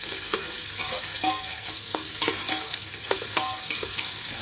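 Ginger slices and lemongrass sizzling in hot oil in a metal pot, with a steady hiss, while a metal spoon stirs them and clinks against the pot several times, each knock ringing briefly.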